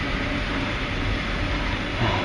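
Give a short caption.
Steady rumble and hiss inside the cab of a Volvo A40G hauler, the machine running while it sits.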